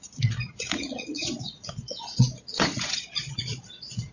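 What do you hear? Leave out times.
Hands crushing and crumbling dry lumps of red dirt: an irregular run of dry crunches and crackles, with sharp snaps as lumps break.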